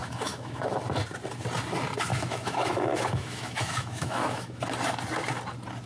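Cardboard toy box being pried open by hand: the end flap and its tucked tab scraping and rubbing, with irregular small clicks.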